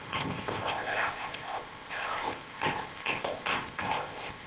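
Wooden spatula stirring and scraping a thick onion-and-tomato masala around a non-stick frying pan, with a few sharp knocks of the spatula against the pan, over a soft sizzle of the masala frying.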